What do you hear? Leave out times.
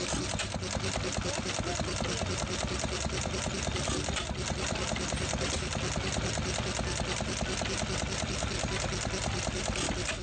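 Hit-and-miss stationary gas engine running.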